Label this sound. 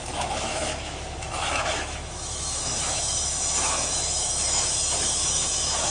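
machinery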